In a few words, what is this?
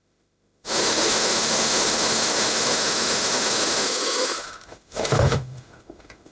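cordless ratchet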